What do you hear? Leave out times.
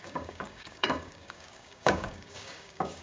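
A ladle knocking and scraping in a pan of chicken adobo as the sauce is spooned onto a plate of rice: about eight separate clinks, unevenly spaced. A faint sizzle of the simmering sauce runs underneath.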